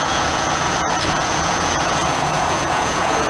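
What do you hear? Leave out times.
A convoy of tractors running in the distance: a steady, rumbling drone of engines.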